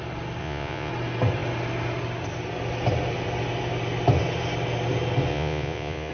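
A steady low machine hum, with a few soft knocks spread through it.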